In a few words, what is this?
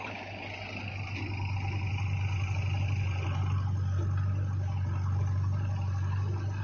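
diesel engine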